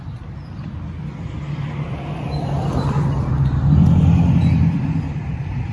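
A car driving past on the street. Its engine hum and tyre noise grow louder, peak about three and a half seconds in, then fade away.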